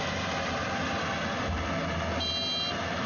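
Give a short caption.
Maxxi Bimo 102 rice combine harvester running, its engine a steady drone.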